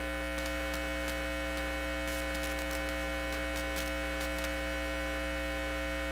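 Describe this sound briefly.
Steady electrical mains hum with a stack of evenly spaced overtones.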